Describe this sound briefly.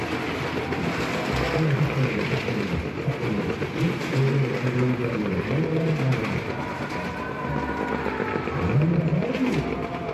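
Engines of stunt vehicles riding round the wall of a well-of-death (maut ka kuan) drum, running hard and continuously, their pitch rising and falling over and over as they circle.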